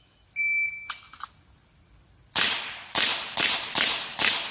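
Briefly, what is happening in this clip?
Daisy CO2 BB pistol firing seven sharp cracks.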